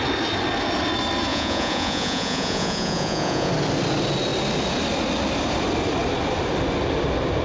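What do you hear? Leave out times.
McDonnell Douglas KC-10 Extender's three General Electric CF6 turbofans on landing approach, growing louder as the tanker closes in. A high whine rides over the engine noise and drops in pitch as the aircraft passes overhead. Before that.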